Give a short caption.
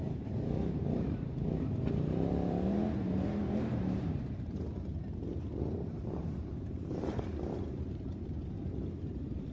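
Battery-powered toy RC rock crawler driving over dirt and dry leaves: its electric drive motors and gearbox run continuously, their pitch rising and falling as it speeds up and slows, with scattered clattering as the wheels bump over the ground.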